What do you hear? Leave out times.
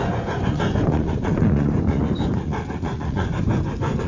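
Sound system of a Bachmann K27 large-scale model steam locomotive: rhythmic steam chuffing.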